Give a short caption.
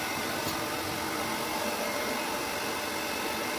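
Handheld hair dryer running steadily, blowing on a wet cat's fur.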